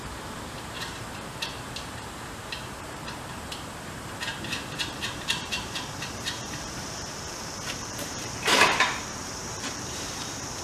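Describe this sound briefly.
Scattered light clicks and taps of small metal parts being handled and fitted by hand on a steel portable air tank.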